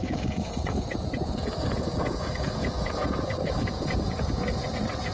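Vintage wrecker's winch slowly hauling in its cable under load as an overturned side-by-side is pulled upright: a low steady rumble with a fast run of faint clicks.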